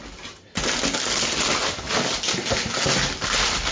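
Plastic food packaging crinkling and rustling as bags of frozen chicken and naan are handled and pulled out of a cardboard box, starting about a second in.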